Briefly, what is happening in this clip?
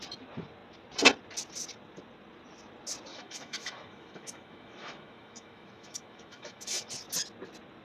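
Scattered clicks, scrapes and knocks from a person moving about and handling work materials.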